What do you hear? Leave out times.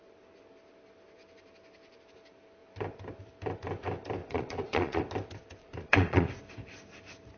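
A hand patting and rubbing dry seasoning into raw steaks on a plate.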